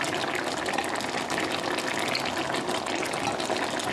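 Potato and fish stew simmering in saffron fish broth in a pan: a steady low bubbling with many small pops.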